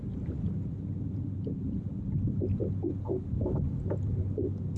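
A hooked black bass splashing at the surface beside the boat as it is played in, over a steady low hum from the boat; a louder splash comes right at the end.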